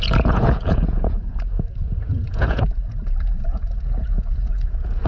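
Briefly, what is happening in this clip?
Water sloshing, gurgling and bubbling around a chest-mounted action camera dipping at the surface as a snorkeler swims, over a constant low rumble.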